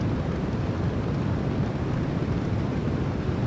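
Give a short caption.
Steady rain mixed with ocean wind and surf: an even, unbroken wash of noise, heaviest in the low range.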